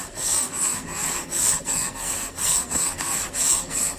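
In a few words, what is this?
pencil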